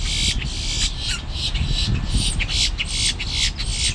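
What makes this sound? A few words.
grackle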